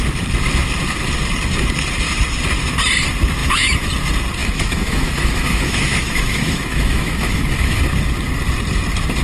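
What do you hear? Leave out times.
Dog sled gliding over snow: a steady rushing noise of the runners and wind on the GoPro housing.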